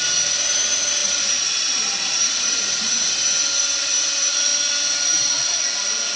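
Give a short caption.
Small electric remote-control helicopters flying, their motors and rotors giving a steady high-pitched whine.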